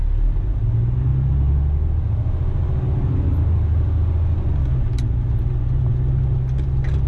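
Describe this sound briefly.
Diesel engine of a Western Star tipper truck heard from inside the cab, a steady low drone.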